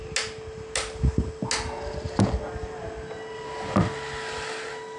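Plastic clicks from the toggle switches and casing of a FlySky CT6B RC transmitter being worked by hand: five sharp clicks, the loudest about four seconds in, over a faint steady hum.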